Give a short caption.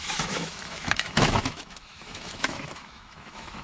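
Handling noise as a camera is moved about in and around a car: irregular rustling, bumps and knocks.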